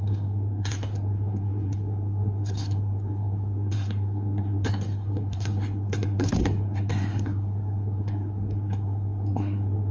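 Small metal and plastic clicks as strips of V-nails are handled and fitted into a plastic underpinner cartridge, with one sharp, louder click about six seconds in. A steady low hum runs underneath.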